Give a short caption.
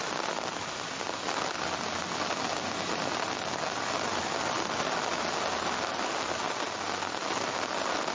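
Torrential rain, a cloudburst, pouring down steadily onto a flooded street.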